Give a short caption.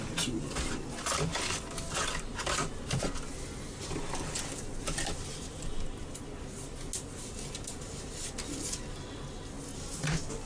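Trading cards and clear plastic card holders being handled with gloved hands on a table: scattered light clicks, taps and rustles.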